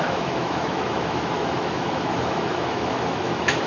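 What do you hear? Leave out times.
A large drum fan running with a steady whir.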